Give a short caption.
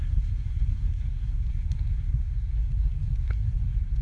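A steady low rumble of wind on the microphone throughout. Above it is a faint, thin, steady whine from a small electric RC helicopter flying at a distance.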